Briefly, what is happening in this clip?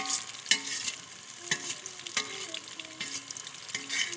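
Soaked semolina sizzling in hot ghee as it is tipped from a steel bowl into a pan on a gas stove.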